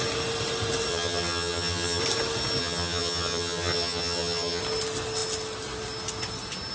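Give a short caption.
Pond vacuum running, its wand sucking sludge and water off the pond floor through a hose.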